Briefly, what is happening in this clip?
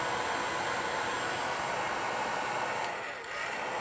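Hand-held hair dryer running steadily, blowing a cat's fur dry after its bath.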